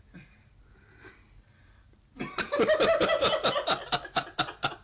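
Laughter breaking out about two seconds in: loud, rapid bursts at about four or five a second that carry on to the end.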